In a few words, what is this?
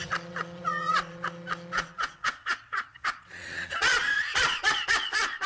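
laughter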